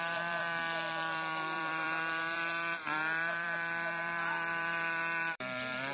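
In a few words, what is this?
engine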